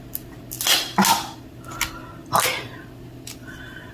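Dungeness crab leg shells cracking and snapping as they are broken open for eating: a handful of short, sharp cracks spread over a few seconds.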